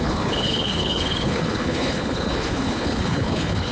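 Cricket chirping: one trill of rapid, even pulses, starting about half a second in and lasting about a second, over a faint steady hiss.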